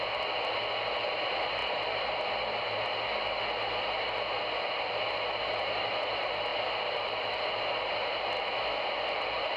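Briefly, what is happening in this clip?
CRE 8900 CB radio receiver on channel 22 putting out a steady hiss of static from its speaker, with no voice coming through.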